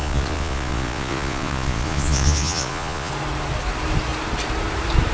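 A small bird calls twice, each a short high trill of quick repeated notes: once about two seconds in and again near the end. A low steady hum runs underneath.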